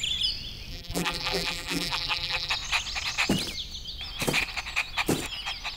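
Garden nature ambience: small birds chirping and twittering throughout, with an irregular run of short, sharp croak-like clicks starting about a second in.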